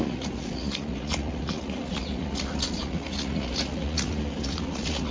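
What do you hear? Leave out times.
Close-miked chewing with frequent wet mouth clicks, mixed with fingers working rice and vegetables on a plate, over a steady low hum.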